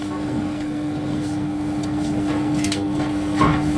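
Inside a Class 318 electric multiple unit: a steady electrical hum holding one constant tone over a background rumble, with a few faint knocks.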